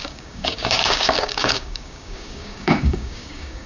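Handling of a cardboard box and its tissue-paper packing: a cluster of rustles and small knocks about a second in, then a single sharp knock near three seconds.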